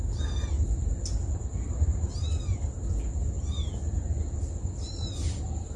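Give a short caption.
Young kitten mewing.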